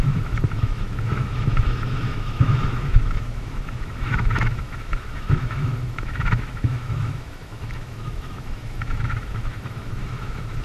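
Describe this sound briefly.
Mountain bike rolling over rough trail: wind rushing over the microphone as a low rumble, a steady whir, and scattered knocks and rattles from bumps.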